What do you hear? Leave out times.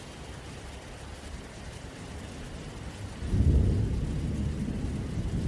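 Heavy rain hissing steadily.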